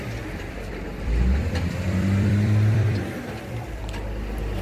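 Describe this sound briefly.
Wheel loader's diesel engine revving up and easing off over and over as its forks work a van body, with several bangs and crunches of sheet metal.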